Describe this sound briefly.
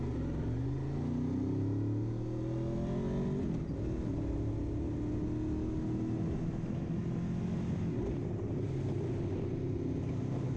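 Honda VFR800 motorcycle's V4 engine heard from on board, pulling away and climbing in rising sweeps through the gears.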